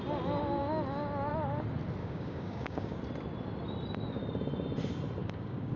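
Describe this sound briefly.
Busy road traffic heard from a bicycle riding among it: steady engine and road noise from motorbikes, scooters and cars.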